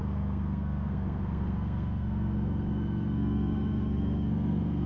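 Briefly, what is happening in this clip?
Harley-Davidson V-Rod Muscle's liquid-cooled Revolution V-twin running under way through Vance & Hines Competition Series slip-on mufflers, with the catalytic converters removed and a custom tune.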